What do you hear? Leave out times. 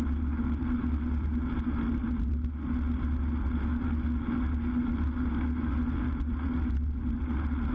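Wind rushing over a handlebar-mounted action camera's microphone on a road bike at speed, with the rumble of tyres on asphalt; a loud, steady low roar.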